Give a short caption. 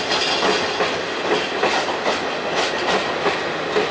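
Garib Rath express coaches rolling past at close range, their wheels clicking steadily over the rail joints over a continuous rumble.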